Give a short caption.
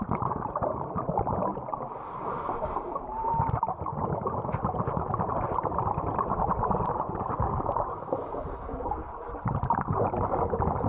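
Muffled underwater noise of moving river water on a submerged camera: a loud, dense low rumble with gurgling, easing briefly a few times.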